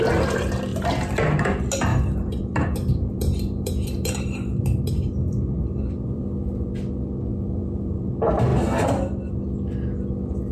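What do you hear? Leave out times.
A glass mixing bowl and a metal utensil clinking and knocking as a thick wet mould-making mix is stirred.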